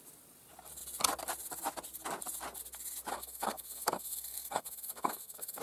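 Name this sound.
lathe chuck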